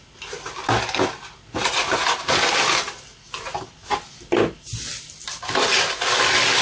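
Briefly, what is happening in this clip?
Small cardboard gift box being opened and unpacked by hand: card and packing rustling and scraping.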